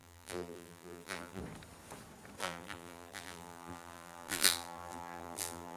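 Scattered knocks, clicks and rustles from people moving and handling things in a cluttered room, the loudest knock a little under four and a half seconds in. A faint steady hum joins about three and a half seconds in.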